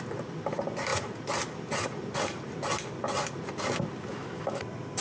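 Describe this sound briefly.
Chef's knife slicing a carrot into rounds on an end-grain wooden cutting board.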